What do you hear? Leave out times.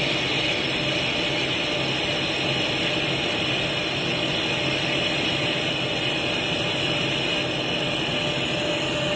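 3D-printer filament extrusion line running, with a steady rushing whir of its air-cooling fans and motors and a faint steady hum underneath.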